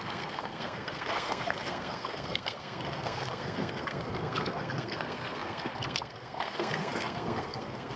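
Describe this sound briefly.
Water splashing and lapping around a kayak being paddled through choppy water, with small sharp splashes throughout and wind on the microphone.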